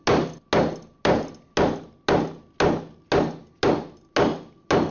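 Hammer blows on a steel setting tool, final-setting the plates of rivet hinged conveyor belt fasteners. The blows are sharp, evenly paced and come about two a second, each with a short metallic ring.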